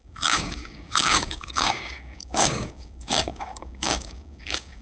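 Rabbits chewing crisp lettuce: a series of about seven short crunches roughly two-thirds of a second apart, the second one the loudest.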